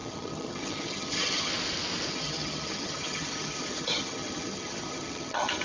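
Chicken strips sizzling in hot oil in a wok, the sizzle swelling about a second in as the chicken goes in. A few sharp clinks near the end.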